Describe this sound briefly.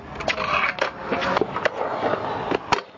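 Stunt scooter on skatepark concrete: wheels rolling, with a series of sharp knocks and clacks as the deck and wheels hit the ground.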